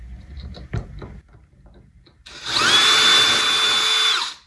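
Cordless brushless drill with a diamond bit grinding into a lava rock held under water, running for about two seconds: its whine rises as it spins up, holds steady, then falls away as it stops. A light knock comes about a second before it starts.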